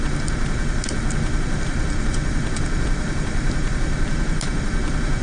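Small plastic parts of a toy action figure clicking as they are lined up and pressed together: a couple of light clicks about half a second in and a sharper one near the end. These sit over a steady low hum with a fast, even pulsing.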